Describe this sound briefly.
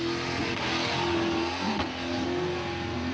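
Formula Offroad buggy's engine revving hard as it climbs a steep dirt hillclimb.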